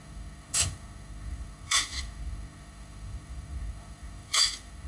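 Metal chopsticks clicking against a stone bibimbap bowl three times while bracken namul is placed on the rice, the last click the loudest.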